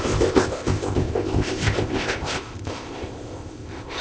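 Rustling of a soft tarpaulin diamond-painting canvas, with its plastic cover sheet, as it is rolled backwards by hand to flatten out its curl; the rustling eases off about three seconds in.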